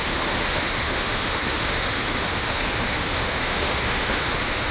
桃米紙教堂, 埔里鎮, Taiwan - Rainy Day
Rainy Day, The river
Puli Township, 桃米巷54號, 25 March